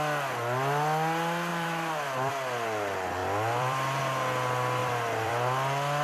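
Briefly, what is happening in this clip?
Stihl MS 170 two-stroke chainsaw carving into a wooden post.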